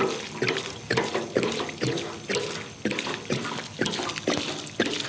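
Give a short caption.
Electrolysis water draining from a John Deere 630 gas tank's outlet pipe and splashing onto grass.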